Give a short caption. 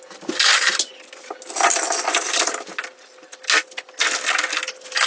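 Small toy cars and HO scale model train cars clicking and clattering against each other and the layout as they are picked up, pushed together and set down by hand, with rustling between the knocks.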